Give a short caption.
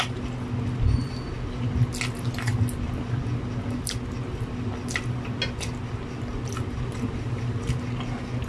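Close-up chewing and slurping of spaghetti, with wet mouth clicks and smacks at irregular moments. A steady low hum runs underneath.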